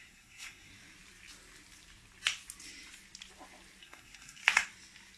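Puppies eating dry kibble from a metal bowl: scattered soft clicks and knocks of kibble and bowl, the loudest a close double knock near the end.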